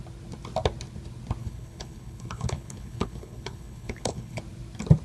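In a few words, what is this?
loom hook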